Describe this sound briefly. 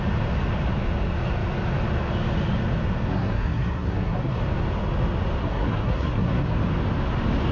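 Motorbike riding along at a steady speed: the engine running under a heavy rush of wind on the microphone.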